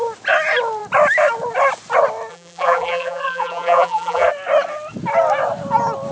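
Beagles baying as they run a cottontail rabbit, a steady string of howling bawls with no real pause, the calls at times overlapping: hounds giving voice on the rabbit's scent trail.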